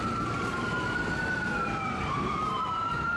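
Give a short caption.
Ambulance siren wailing, its pitch rising and falling slowly, over the noise of street traffic.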